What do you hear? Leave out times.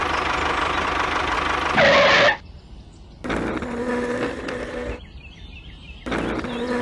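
Tractor engine idling steadily.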